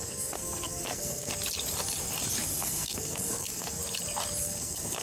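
People eating with their hands: scattered small clicks and smacks of chewing and fingers working food off a banana leaf, over a steady high-pitched chorus of night insects.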